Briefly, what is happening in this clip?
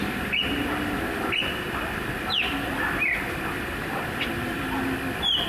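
Wild birds calling.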